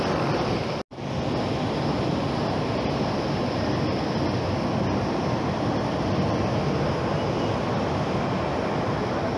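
Steady roar of jet aircraft noise on an airport apron, mixed with wind on the microphone. The sound drops out for an instant about half a second in.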